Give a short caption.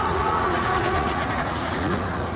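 Steady road traffic noise, a rumble of passing vehicles.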